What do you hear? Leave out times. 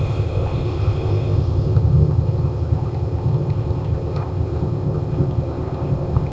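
Muffled underwater sound of a snorkeller: a steady low rumble.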